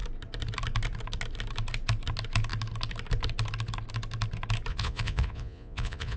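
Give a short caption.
Fast, continuous typing on a Mistel Barocco MD770 split mechanical keyboard with Cherry MX Red linear switches and lubed stabilizers: a rapid run of keystroke clacks, broken by a few brief pauses.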